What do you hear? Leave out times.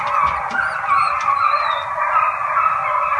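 A pack of hunting hounds baying on a running chase, many voices overlapping.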